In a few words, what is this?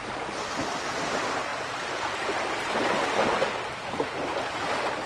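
ocean waves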